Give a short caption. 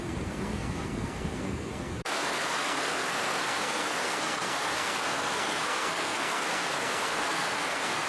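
Typhoon wind and rain: wind rumbling on the microphone.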